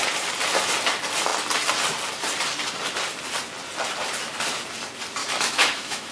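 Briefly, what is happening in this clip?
Gift wrapping paper crinkling and tearing as small dogs nose and bite into wrapped presents.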